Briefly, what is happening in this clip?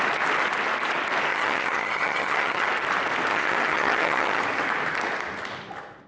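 Sustained applause from a large audience.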